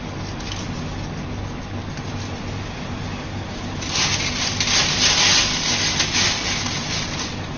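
Thin plastic bag rustling and crinkling as it is handled, loudest for a couple of seconds past the middle, over a faint steady low hum.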